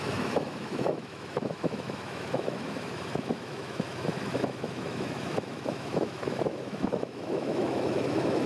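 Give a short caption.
Cruiser motorcycle riding at road speed.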